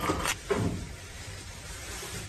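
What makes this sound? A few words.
pouring water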